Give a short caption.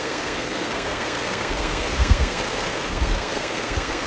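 Shallow hot-spring runoff stream rushing and splashing over rocks in a steady, even rush of water.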